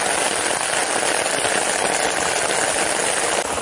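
Steady rushing noise of heavy rain, heard from a vehicle moving along a wet road.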